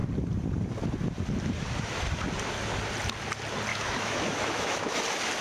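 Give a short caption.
Wind buffeting the microphone over shallow surf washing at the water's edge, a steady rushing noise with a gusty low rumble.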